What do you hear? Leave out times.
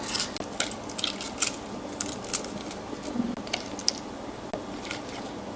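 Raw cabbage leaves, carrot and green onion being placed by hand into a stone pot: faint crinkling of leaves and light clicks.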